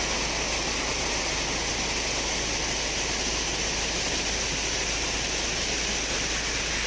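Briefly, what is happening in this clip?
Floodwater rushing across a road after heavy rain: a steady, unbroken rushing of water.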